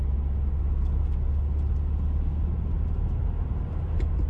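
Steady low road and engine rumble heard from inside the cabin of a Subaru WRX cruising at about 40 mph, with a few faint ticks from small rattles, the clearest about four seconds in.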